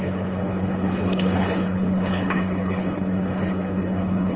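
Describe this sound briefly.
Scattered light clinks and taps of kitchen utensils against dishes and a cutting board, over a steady low hum.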